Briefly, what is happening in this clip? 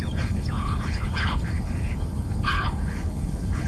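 Birds calling.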